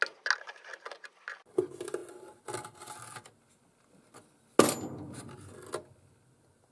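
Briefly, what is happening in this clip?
Flathead screwdriver scraping and clicking in the O-ring groove of a gas furnace's draft inducer housing, prying out the old O-ring and scraping the groove clean. It makes scattered scratchy clicks.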